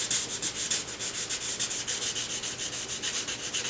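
Fine sandpaper rubbed lightly by hand over a harp's dark finished wood in quick, even back-and-forth strokes, a rhythmic hiss several strokes a second, taking off white paint spots that sit on top of the old finish.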